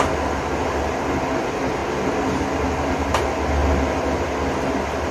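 Electric pedestal fan running with a steady whir and low hum, with two faint clicks, one just after the start and one about three seconds in.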